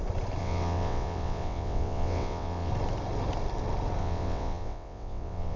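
Motorcycle riding along a road, its engine and road noise running steadily.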